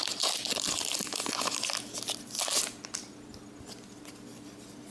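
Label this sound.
booster pack wrapper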